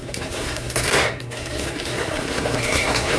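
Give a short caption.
Plastic bag of shredded hash browns crinkling as it is shaken and squeezed out, the shreds falling into a ceramic slow-cooker crock.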